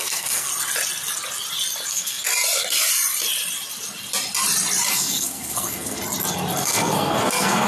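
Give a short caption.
Metal spatula scraping and clinking in an aluminium wok as pork slices and onion rings are stirred, with sizzling in the hot oil.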